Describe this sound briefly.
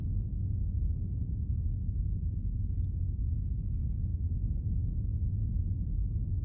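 A steady low rumble with no clear pitch.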